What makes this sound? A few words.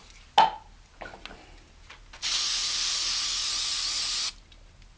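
aerosol can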